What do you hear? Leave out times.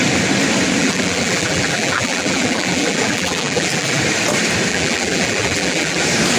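River water flowing steadily.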